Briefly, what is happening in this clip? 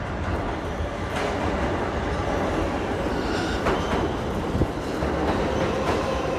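New York City Subway 7 train of R188 cars pulling into an underground station and slowing to a stop. Steady wheel-on-rail rumble, with a whine falling in pitch as it slows.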